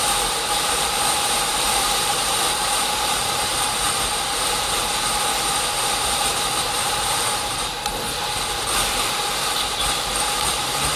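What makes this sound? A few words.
engine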